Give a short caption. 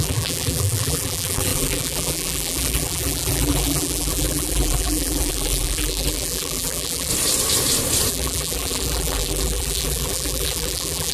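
Onion–garlic–ginger masala paste sizzling in hot oil in a nonstick kadai while a wooden spatula stirs it: a steady hiss with fine crackling.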